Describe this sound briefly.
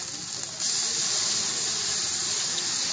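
Batter-coated pieces deep-frying in hot oil in an iron karahi, a steady high sizzle with scattered small crackles.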